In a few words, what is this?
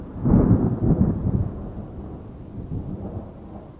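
thunder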